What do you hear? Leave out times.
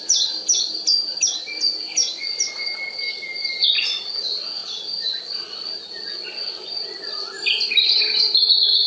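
Nature ambience: a steady, high-pitched insect trill with birds chirping over it in short, rapid series of notes.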